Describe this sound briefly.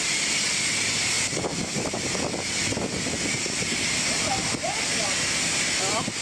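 High-pressure spray wand at a self-serve car wash, its water jet hissing steadily against a car's body panels and wheel.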